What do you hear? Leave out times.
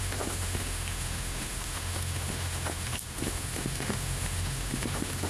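Steady rain falling, with many single drops ticking close by over an even hiss.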